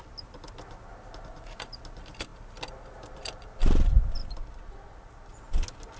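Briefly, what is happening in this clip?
Great tits pecking and tapping at sunflower seeds in a wooden feeder tray, a run of small irregular clicks.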